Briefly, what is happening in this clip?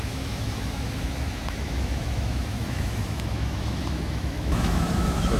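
Steady rushing noise of floodwater flowing past a fence.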